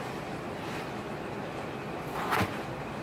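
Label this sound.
knife chopping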